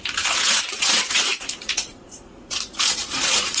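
Clear plastic packaging bag crinkling and rustling in irregular bursts as it is handled around a pair of wheel spacers.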